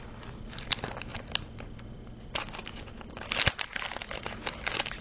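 A foil blind-bag packet being torn open and crinkled by hand. There are scattered crackles at first, then denser crinkling from a little past the middle.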